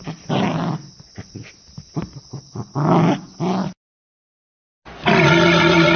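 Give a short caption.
Spotted hyena calling.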